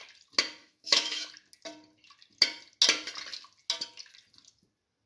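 A metal spoon stirring potato pieces in a watery, spiced broth in a metal pot. About seven splashing strokes, with the spoon scraping and clinking against the pot, stopping about four and a half seconds in.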